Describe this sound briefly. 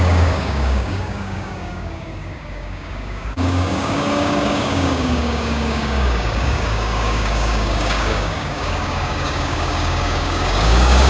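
Garbage truck engines running and revving, the engine note repeatedly rising and falling over a heavy low rumble.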